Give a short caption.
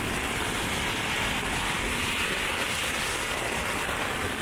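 Heavy rain falling on pavement and on an umbrella overhead.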